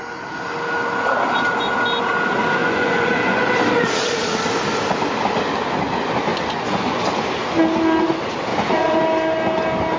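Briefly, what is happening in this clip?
Express train behind a WAP-4 electric locomotive passing at speed.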